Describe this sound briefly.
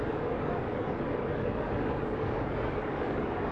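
Alstom Metropolis 98B metro train running, heard from inside the passenger car: a steady rumble and rolling noise with a constant droning tone over it.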